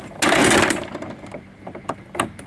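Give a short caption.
Small plastic wiring-harness plugs being pushed into their sockets on a Brother MFC-J4620DW printer's circuit boards, with the cables being handled.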